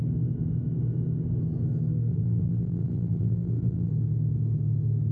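Airliner cabin noise during the climb after takeoff: the engines and rushing air make a loud, steady low rumble inside the passenger cabin, with a faint thin whine above it.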